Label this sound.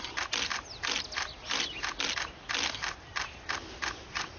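camera shutter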